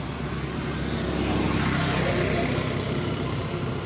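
A passing motor vehicle: engine and road noise that swells to its loudest about two seconds in, then fades.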